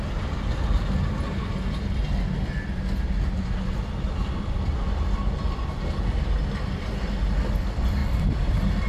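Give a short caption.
Vintage FS passenger coaches of a historic train rolling past close by: a steady low rumble of wheels on the rails.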